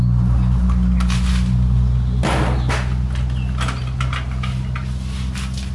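A plastic suspended cat water dispenser clicking and knocking against a wire cage as it is pushed through the bars, with one sharp click about two and a half seconds in. A motor vehicle's engine hums low underneath and fades away.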